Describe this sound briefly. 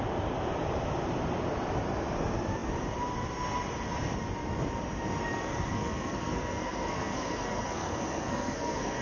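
Airbus A321-231's IAE V2500 turbofan engines on final approach: a steady rushing noise that grows louder as the jet comes closer.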